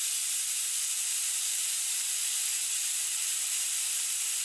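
Pressure cooker whistle: steam jetting out under the weighted valve on the lid in a loud, steady hiss, the sign that the cooker has reached full pressure.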